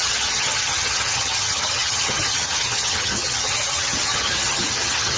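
Chopped tomatoes, onion and green chillies sizzling in hot oil in a non-stick kadhai, with a steady hiss, while a wooden spatula stirs them. They are being fried only lightly, until the tomatoes soften.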